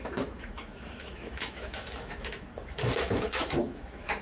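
Scattered faint clicks and taps of eating at a table: a clear plastic food container being handled and hands at plates, with a short cluster of louder clicks near the end.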